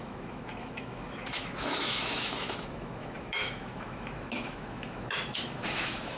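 Spaghetti being slurped in with a wet sucking hiss about one and a half seconds in, then chewing. Over the next couple of seconds a metal fork clicks sharply against the plate four or five times.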